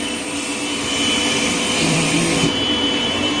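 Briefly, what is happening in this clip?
HOMAG PROFI BMG211 CNC machining center's router spindle running at speed with a steady high whine over the machine's hum.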